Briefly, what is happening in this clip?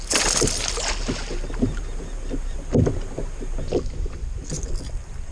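Wind rumbling on the microphone aboard a fishing kayak, with scattered sharp knocks and taps of rod and gear against the kayak's hull.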